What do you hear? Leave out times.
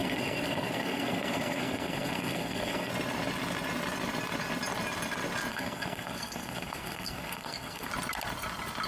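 Hot water poured in a thin stream from a gooseneck kettle onto coffee grounds in a glass pour-over dripper: a steady trickle.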